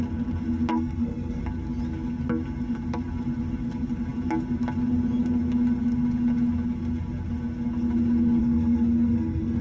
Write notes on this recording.
slight rain on the beach recorded in a short tube, (zoom h2, okm)